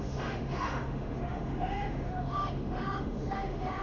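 A crowd of protesters with many voices chanting and calling out at once, overlapping with no break, over a low steady hum.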